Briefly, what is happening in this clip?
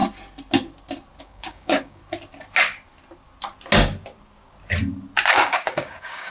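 Kitchen tap running into a stainless steel sink as dishwasher filters are rinsed under the stream.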